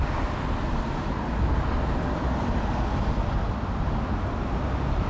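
Steady road traffic noise, with wind rumbling on the microphone. It swells slightly near the end.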